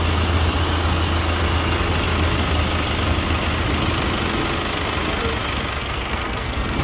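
Heavy diesel engine of a dump truck or bulldozer running at a low, steady idle, with a deep drone that slowly fades over the last few seconds.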